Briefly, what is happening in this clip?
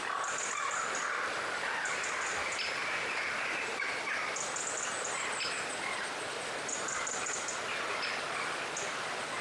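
Swamp forest ambience: birds chirping in short, repeated high calls over a steady hiss.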